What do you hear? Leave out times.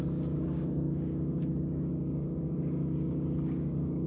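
Steady low hum of the bass boat's motor running, unchanging in pitch and level.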